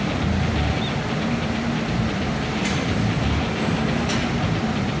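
Steady rumble and hum of a CNC machining line for graphite electrode nipples, with two sharp clicks about three and four seconds in.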